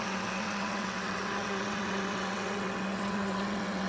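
Mammotion Luba 2 AWD robot lawn mower's electric motors running with a steady, even hum as it drives around an obstacle.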